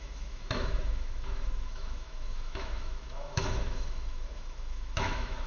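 A footvolley ball struck by players during a rally: four sharp hits, the second one softer, each echoing briefly in a large hall.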